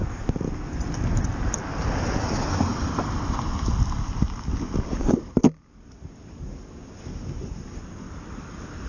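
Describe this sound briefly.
Wind buffeting a small action camera's microphone: a loud, irregular low rumble, with a few knocks from the camera being handled.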